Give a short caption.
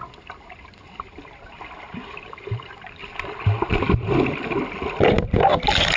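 Pool water heard through an underwater GoPro housing: muffled gurgling and bubbling, broken by bursts of splashing and knocks as a child swims down and handles the camera.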